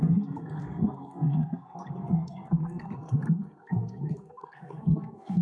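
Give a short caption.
Underwater ambience of irregular low gurgling and bubbling, with a few louder watery swells along the way.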